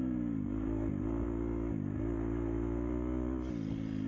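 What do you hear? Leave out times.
Dirt bike engine being ridden hard.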